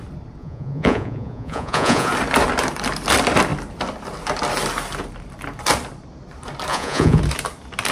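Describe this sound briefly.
Objects being handled by hand.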